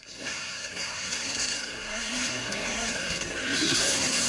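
KTM 200 two-stroke enduro motorcycle engine starting just after the beginning, then revved up and down in uneven blips, loudest near the end.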